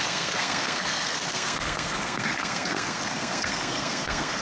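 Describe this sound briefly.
Creek water rushing steadily, an unbroken hiss of flowing water.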